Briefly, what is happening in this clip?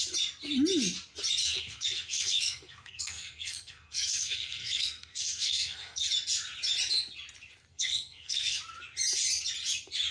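Close-up eating sounds of curry laksa noodles: many short slurps and chews in quick runs, with brief pauses between them.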